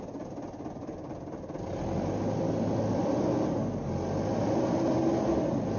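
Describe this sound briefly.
Truck diesel engine idling.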